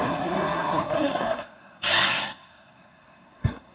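A short breathy hiss, like a person's exhale or sigh, about two seconds in, and a single soft knock near the end; the rest is faint room noise.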